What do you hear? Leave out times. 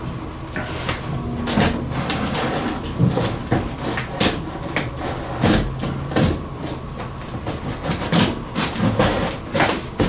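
A cardboard statue box being opened and handled: scattered clicks, taps and rustles of cardboard.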